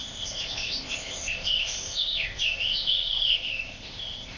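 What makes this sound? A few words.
birds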